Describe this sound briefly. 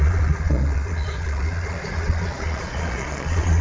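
Tractor's diesel engine running with its PTO turning a tractor-mounted centrifugal water pump.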